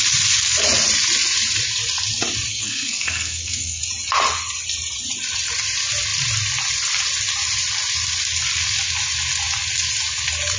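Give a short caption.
Sliced onions and garlic sizzling as they sauté in oil in a nonstick pan.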